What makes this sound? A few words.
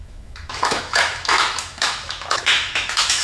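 plastic packaging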